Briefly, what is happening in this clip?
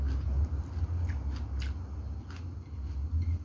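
A person chewing chicken gizzard and liver adobo close to the microphone, with many small wet mouth clicks and smacks scattered through, over a steady low rumble.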